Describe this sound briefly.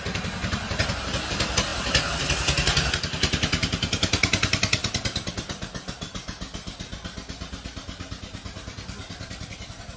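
Percussive head massage.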